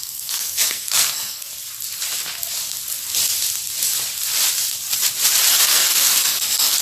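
A dry stick being handled and broken: light cracks, and one sharp crack just under a second in. Dry leaf litter rustles and crackles near the end.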